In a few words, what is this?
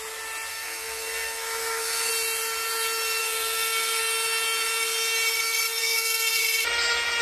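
grinder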